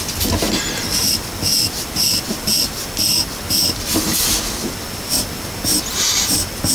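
Pencil sketching on paper: short scratching strokes, about two a second.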